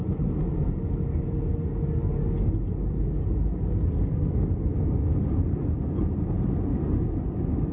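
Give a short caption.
Airbus A321 jet engines and airframe heard from inside the cabin over the wing: a loud, steady low rumble.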